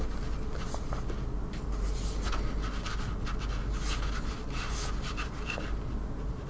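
Muji pen drawing on sketchbook paper: a series of faint, quick scratchy strokes of the pen tip as lines are sketched.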